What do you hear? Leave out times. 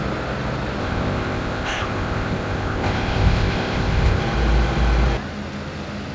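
Fire engines' diesel engines and pumps running at a steady hum.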